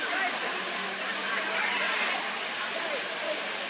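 Steady outdoor background hiss with faint scattered sounds over it, and a faint low hum that comes in about a second in.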